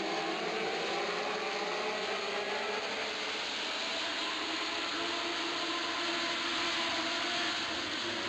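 A pack of INEX Legend race cars running at speed, their Yamaha motorcycle engines blending into a steady drone with several engine pitches gliding up and down as the cars pass.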